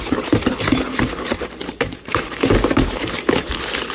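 Metal fork stirring flour into a wet dough mixture in a plastic bowl: irregular scrapes, taps and knocks against the bowl.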